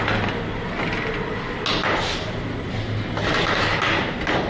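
Plastic laptop casing parts and a bare laptop motherboard being handled on a table: about six scattered clicks and knocks, over a steady low hum.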